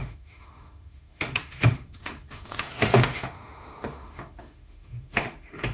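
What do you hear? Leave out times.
Irregular knocks, clicks and scraping of hands handling the parts of an Inland DB 100 tabletop bandsaw as it is put back together.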